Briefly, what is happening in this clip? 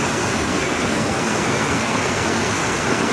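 Heavy rain falling steadily on trees and broad-leaved plants, a constant even hiss with no breaks.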